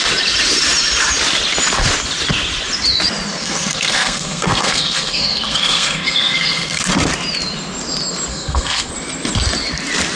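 Forest ambience: birds giving short falling chirps now and then, with scattered sharp clicks and taps at irregular moments, the loudest about one and a half seconds in.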